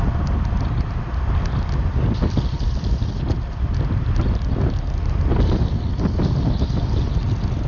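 Wind buffeting the microphone of a bicycle-mounted camera at about 21–25 mph, a dense steady rumble over the noise of the bike rolling on asphalt, with scattered small clicks and rattles.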